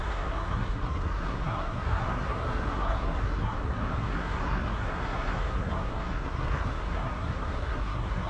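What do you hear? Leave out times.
Steady driving noise of a car on the move.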